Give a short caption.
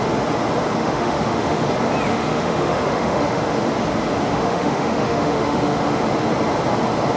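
Steady outdoor background noise: a dense, unchanging hiss and rumble of wind and distant road traffic.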